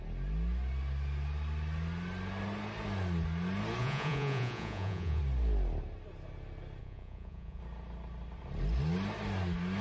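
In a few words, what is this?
car engine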